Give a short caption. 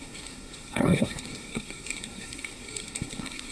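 Action camera dipped into the sea and recording underwater.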